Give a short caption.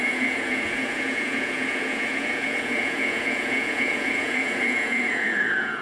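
Electric stand mixer beating cake batter with a wire whisk in a stainless steel bowl.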